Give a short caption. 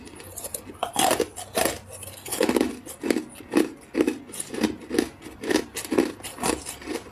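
Frozen matcha ice discs being bitten and chewed close to the microphone.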